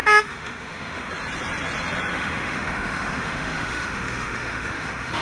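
Steady running of a tipper truck's diesel engine just after its raised trailer has toppled over, with a brief pitched tone just after the start.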